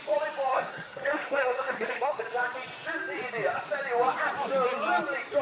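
Speech: a man talking throughout, over a steady hiss.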